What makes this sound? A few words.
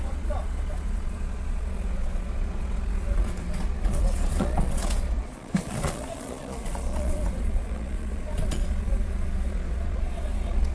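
crane engine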